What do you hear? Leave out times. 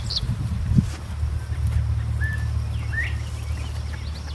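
Birds chirping over a low steady rumble.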